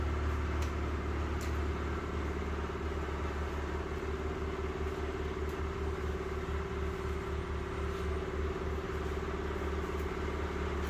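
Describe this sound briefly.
A steady, loud mechanical drone of an engine or motor running without change, with a strong low hum and a constant pitched note. A few faint light ticks, like a knife tapping a wooden chopping block, sound over it.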